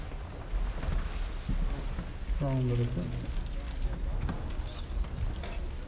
Sanssouci, Potsdam, Germany - walk
slow walk through rooms with different kind of wooden floors and parquet, aroundgoers and their steps, whisperings, plastic raincoats and plastic bags for umbrellas
Brandenburg, Deutschland, 18 May 2013, 02:54